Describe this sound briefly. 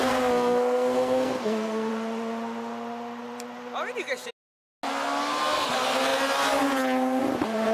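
Peugeot 207 S2000 rally cars' naturally aspirated two-litre four-cylinder engines revving hard and shifting up and down through the gears as they pass at speed, pitch repeatedly climbing and dropping. Three separate pass-bys, cut apart by two brief gaps of silence.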